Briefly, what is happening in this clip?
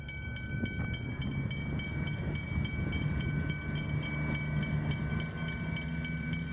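Westinghouse hybrid level-crossing bells ringing rapidly.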